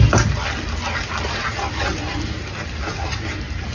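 A wooden spatula knocks once against a frying pan, then scrapes and stirs butter into a thick shallot and herb sauce.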